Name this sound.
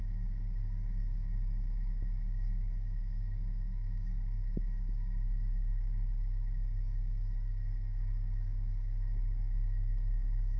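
hum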